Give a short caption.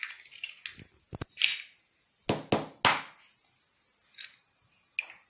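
Eggs being cracked one after another into a plastic bowl: sharp taps and cracks of eggshell, with short crackles of the shells breaking apart, separated by short quiet gaps.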